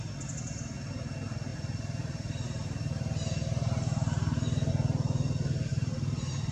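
A motor engine running, its pulsing rumble growing louder through the middle and easing off toward the end.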